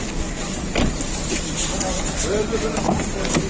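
Two sharp knocks, a loud one about half a second in and a smaller one near the end, as a car's open door and interior are handled, with faint voices behind.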